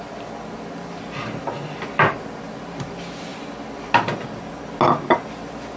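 A ceramic plate knocking on a wooden cutting board as it is handled and set down: four sharp knocks, the last two close together and the loudest.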